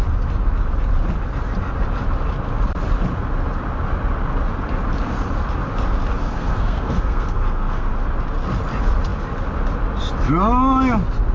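Car driving, heard from inside the cabin: a steady low rumble of engine and road noise. A voice sounds briefly near the end.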